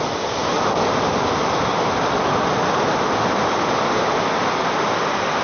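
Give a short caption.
Ocean surf breaking and washing up the beach.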